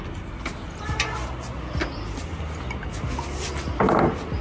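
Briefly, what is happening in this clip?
Tea things and a plastic water bottle being handled on a glass-topped table: a few light clicks and knocks.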